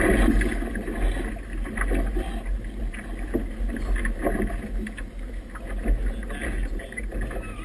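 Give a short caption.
Choppy water splashing and slapping against a small boat's hull in irregular surges.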